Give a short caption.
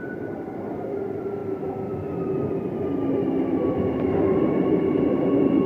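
Electric train arriving alongside the platform.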